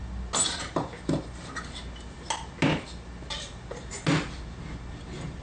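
Wooden pipe pieces and a steel threaded rod knocking and clinking together as the pieces are handled and stacked onto the rod. There are about six sharp knocks, some with a brief metallic ring, and the loudest two come about two and a half seconds in and near the end.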